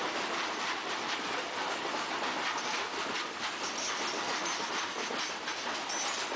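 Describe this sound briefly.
CSX open-top rock cars of a freight train rolling past over a grade crossing: a steady, continuous rumble and clatter of steel wheels on the rail joints.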